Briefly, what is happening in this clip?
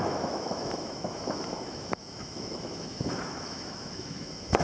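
Consumer fireworks going off.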